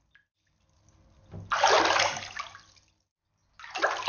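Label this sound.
bathwater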